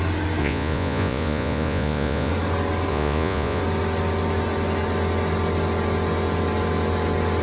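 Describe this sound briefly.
Steady low hum, unchanging throughout.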